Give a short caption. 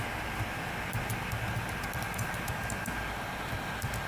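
Typing on a computer keyboard: scattered, irregular keystrokes over a faint steady hiss.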